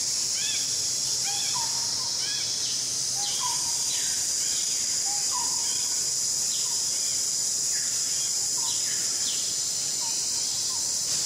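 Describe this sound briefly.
Outdoor natural ambience: a steady high-pitched insect drone with many short chirping calls over it.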